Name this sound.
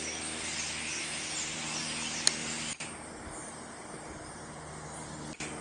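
bird flock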